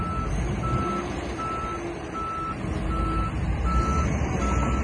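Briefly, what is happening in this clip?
Shantui DH17C3 crawler bulldozer's engine running steadily.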